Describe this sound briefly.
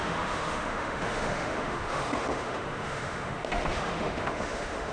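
Longboard wheels rolling over rough asphalt: a steady rumbling hiss with a few sharp clicks along the way.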